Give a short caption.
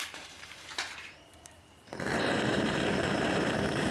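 A few small clicks and knocks.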